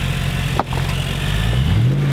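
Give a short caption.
Nissan Patrol Y62's 5.6-litre V8 running at low revs as the 4WD crawls through a mud hole.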